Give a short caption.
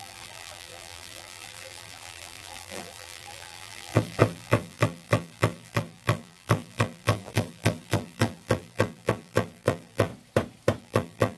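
Hammering on a bamboo-and-wood shed.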